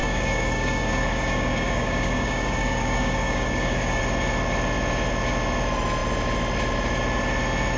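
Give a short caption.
John Deere 2032R compact tractor's three-cylinder diesel running steadily with its front-mounted 60-inch snow blower throwing deep snow, a constant hum with a high steady whine over it.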